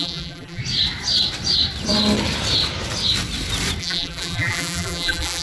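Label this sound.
plastic bag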